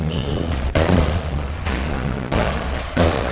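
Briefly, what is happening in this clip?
Skateboard wheels rolling on a hard skatepark floor with a steady low rumble, broken by about ten sharp clacks and thuds of a board striking the floor and a wooden box.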